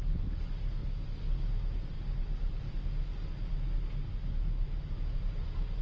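Steady low rumble aboard a passenger ship under way, with wind buffeting the microphone.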